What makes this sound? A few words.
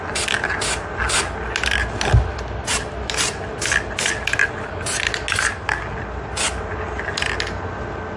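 spray paint can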